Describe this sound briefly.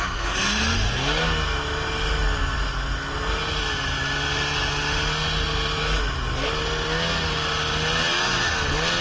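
Ski-Doo snowmobile engine running under throttle.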